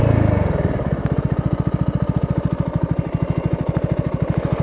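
Mutt Mongrel 250's 250cc single-cylinder engine dropping in revs as the bike rolls to a stop, then idling with an even single-cylinder thud of rapid firing pulses.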